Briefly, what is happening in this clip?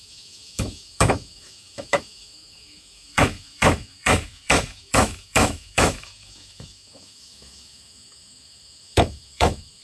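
Hammer blows on wooden planks, in quick runs of about five to eight strikes with pauses between, the way boards are nailed together into a panel.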